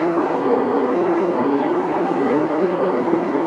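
Airliner cabin noise: the steady roar of the engines and rushing air heard from a window seat, with a faint steady high whine.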